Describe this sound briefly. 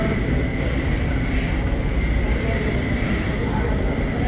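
Steady background hum of a gym during a set of glute kickbacks on a weight-stack machine.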